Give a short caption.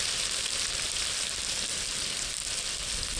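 Chopped frog meat sizzling in hot oil in a steel wok, with a spatula scraping and knocking against the pan as it is stirred. The sizzle is loud and steady.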